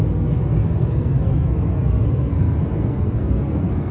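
Steady low cabin noise inside an airliner: an even rush of engine and airflow noise.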